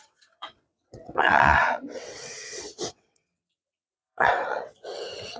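A person coughing in two loud fits, about three seconds apart, each trailing off into a hissing breath, as from eating very spicy food.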